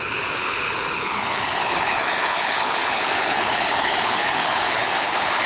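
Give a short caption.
Jeweller's gas soldering torch flame hissing steadily as it heats the solder joins on a twisted-wire ring blank.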